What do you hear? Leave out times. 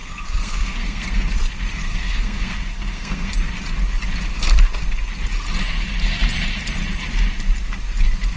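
Dirt bike engine running over a rough, rocky trail, heard through heavy wind buffeting on a helmet-mounted camera.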